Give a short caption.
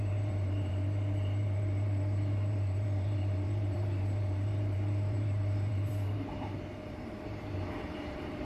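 Running noise of a Queensland Rail EMU electric multiple-unit train heard inside the carriage.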